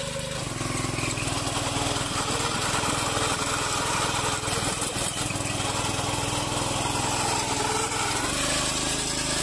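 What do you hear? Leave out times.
Yavuz 300 two-wheel tiller engine running steadily while it pulls a trailer loaded with logs, growing louder as it comes closer.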